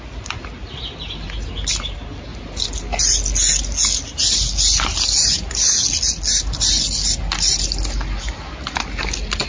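Hand-held spray bottle spraying degreasing solution onto an air-conditioner casing: a few sharp clicks, then from about two and a half seconds in, hissing spray in uneven bursts for several seconds.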